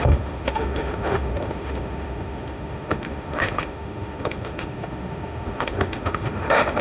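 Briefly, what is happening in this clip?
Cardboard keyboard box handled on a table: irregular taps, knocks and scrapes with light rustling.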